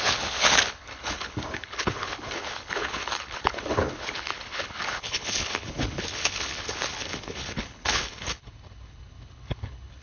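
Plastic bubble wrap crinkling and rustling in irregular bursts as books wrapped in it are handled, stopping shortly before the end.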